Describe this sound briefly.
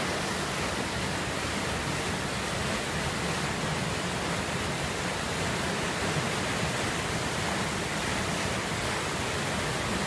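Water rushing steadily out of the sluice openings at the foot of a canal lock gate and churning into the pool below.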